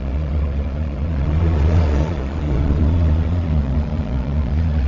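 Car engine running at low speed with a steady low rumble as the car rolls slowly, swelling a little about two seconds in.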